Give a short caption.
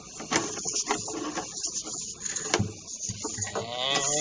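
Sewer inspection camera and its push cable being pulled back through the pipe, rubbing and scraping with scattered clicks.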